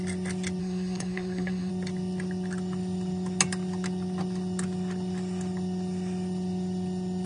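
Small metallic clicks and ticks as wing nuts are spun back onto the studs of an air-conditioning sea strainer lid by hand, one sharper click about three and a half seconds in. Under them runs a steady machinery hum.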